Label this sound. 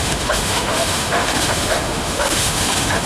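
ladle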